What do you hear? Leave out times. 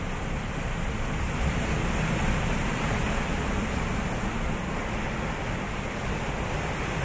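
Sea waves washing in a steady, even rush of noise.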